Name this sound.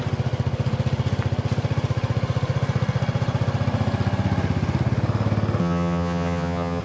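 motorcycle engine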